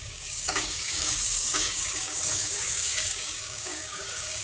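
Onions and chopped tomatoes frying in hot oil in a pressure cooker, a steady sizzle that swells about a second in as the tomatoes go in, then eases off.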